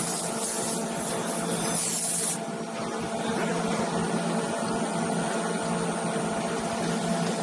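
Electric motor of a stainless-steel almond grinding mill running steadily with a constant hum. A high hiss over it drops away about two and a half seconds in.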